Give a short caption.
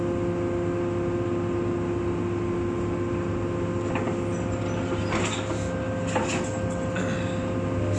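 Hydraulic scrap-metal baler running alongside a diesel excavator: a steady machine hum with several held droning tones.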